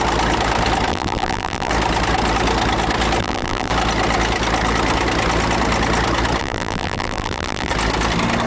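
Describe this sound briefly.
Old crawler bulldozer's engine running steadily under load while it pushes a stuck minivan through snow drifts.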